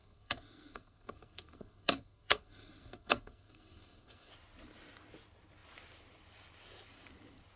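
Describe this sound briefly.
A Torx screwdriver undoing small T25 screws from a motorcycle's plastic fairing panels: a dozen or so sharp clicks and taps at irregular intervals as tool, screws and plastic knock together.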